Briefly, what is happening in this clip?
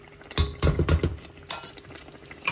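Metal ladle scraping and knocking against a metal cooking pot as curry is stirred.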